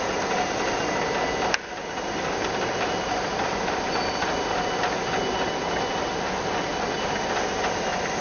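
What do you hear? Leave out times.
Factory machinery running steadily: a dense clattering din with a few faint steady whines.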